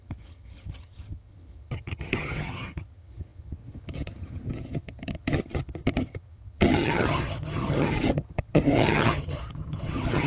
Sound effects > Objects / House appliances
Subject : A recording made for Friction series of dare, Dare2025-10 "Cardboard / Paper". Hardware : Zoom H5 XY. Flimsy recording setup on pillow or something. Weather : Processing : Trimmed in Audacity probably some slicing. Normalised.